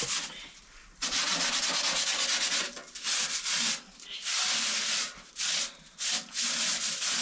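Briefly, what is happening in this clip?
Hand rubbing and wiping the surface of a round iron bread griddle (saj) set over the fire, a dry scrubbing sound.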